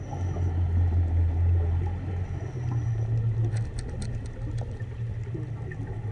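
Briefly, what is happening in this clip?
Scuba diving heard underwater: a diver's regulator breathing.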